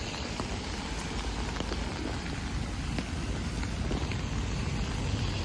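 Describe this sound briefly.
Steady rain on a city street, with cars passing on the wet road and their tyres hissing through the water.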